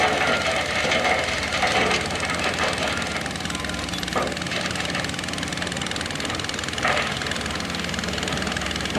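Diesel engine of heavy earthmoving machinery running steadily, with several short clanks and rattles, the clearest about halfway through and again later on.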